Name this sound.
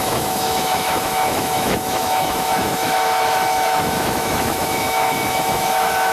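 combine harvester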